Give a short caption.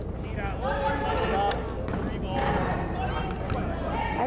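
Basketball game play in a gym: a ball bouncing on the hardwood and voices calling out across the echoing hall.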